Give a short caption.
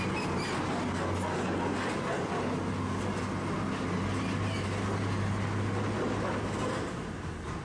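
Heavy diesel flatbed trucks running past in traffic, a low steady engine drone, with horn toots over it.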